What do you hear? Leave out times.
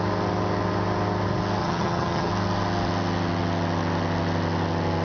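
Powered parachute's engine and propeller running steadily in flight, its pitch drifting slightly up and down.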